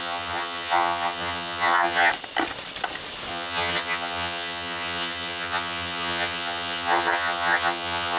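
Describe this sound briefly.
Handheld steamer hissing as its head is held against a wooden board to soften the face for bending, with irregular spitting and crackling of steam and water.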